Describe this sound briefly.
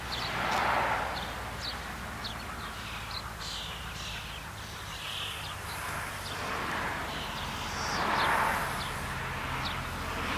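Small birds chirping.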